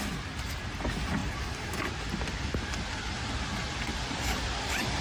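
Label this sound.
fabric handling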